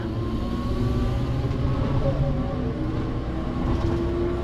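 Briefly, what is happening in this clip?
Mercedes-Benz O405 city bus heard from inside the cabin over a wheel arch.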